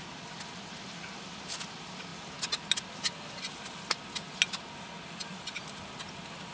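Snow peas and other vegetables frying in a stainless steel pan: sizzling with scattered crackling pops and a few sharp clicks over a steady low hum.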